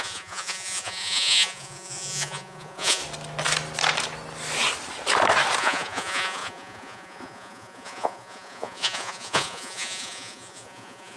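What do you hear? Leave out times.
A hobby knife cutting through a paper pattern on a cutting mat, with the paper rustling and crinkling as the cut pieces are handled.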